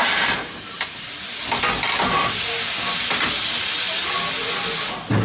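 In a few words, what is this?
steam train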